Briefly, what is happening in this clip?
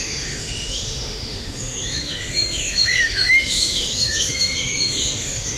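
Birds chirping and twittering without a break, many short calls overlapping.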